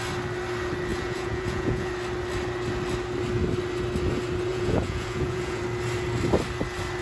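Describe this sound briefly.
2004 Carrier rooftop condensing unit starting suddenly and running, its contactor held in by hand, on a new dual run capacitor.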